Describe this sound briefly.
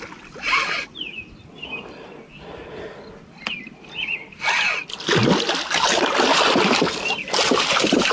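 A hooked striped bass thrashing and splashing at the water's surface.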